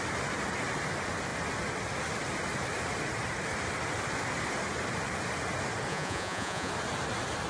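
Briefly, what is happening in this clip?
Muddy flash-flood water rushing in a broad torrent, a steady, unbroken rushing noise.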